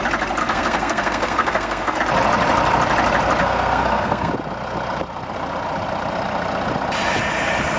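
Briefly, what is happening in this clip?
Small narrow-gauge diesel locomotives running along the track with a steady engine drone.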